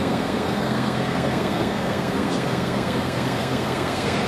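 Land Rover Defender's engine heard from inside the cab, running steadily under light throttle as the vehicle pulls slowly along a gravel track, with a low hum and tyre and cabin rumble.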